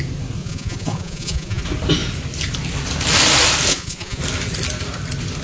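A person eating close to the microphone: soft wet squishing and chewing of a fried-fish sandwich and ketchup-covered fries, with a few small clicks and one louder noisy burst under a second long about three and a half seconds in.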